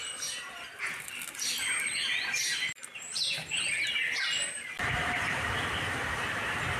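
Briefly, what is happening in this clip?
Small birds chirping and calling in quick, high sweeping notes.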